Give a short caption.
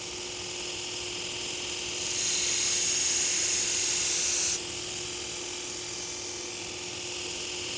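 Belt grinder running, with a knife blade pressed to the abrasive belt in five passes.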